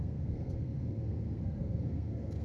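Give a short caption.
Cabin noise inside an Airbus A320 climbing after takeoff: a steady low rumble from its IAE V2500 turbofan engines and the airflow over the fuselage, with a steady hum running through it.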